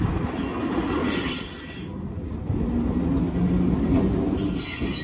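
Hiroshima Electric Railway streetcar no. 238, a former Hannover tram, running past close by on street track with a low rumble, its wheels squealing on the rails about half a second in and again near the end.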